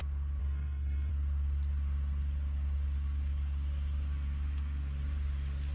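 Engine of a golf-course maintenance vehicle running steadily: a low, even drone with no change in speed.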